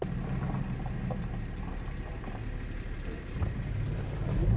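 Vehicle driving on the road: engine running under steady tyre and road noise. The noise starts abruptly and grows louder toward the end.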